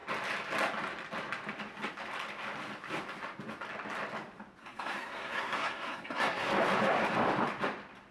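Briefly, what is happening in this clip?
Packing paper and cardboard rustling and crinkling as they are pulled by hand out of a cardboard box.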